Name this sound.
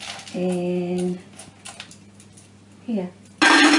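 paper clips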